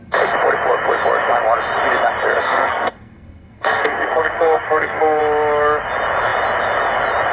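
Air traffic control radio heard over a scanner: a thin, static-laden pilot voice transmission that cuts off abruptly. A second transmission breaks in after a short silent gap, with a held 'uh' about five seconds in. It then trails into a steady hiss of an open channel.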